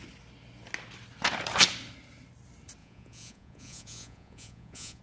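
A quiet scrape as a sheet of paper is handled on a stone counter, then a marker pen scratching across the paper in a run of short strokes as letters are written.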